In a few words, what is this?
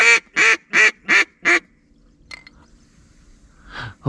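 duck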